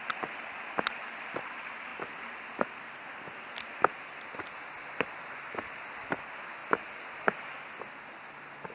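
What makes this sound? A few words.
footsteps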